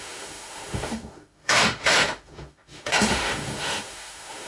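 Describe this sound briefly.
Ironing with a steam-generator iron: the iron sliding and the cloth being handled.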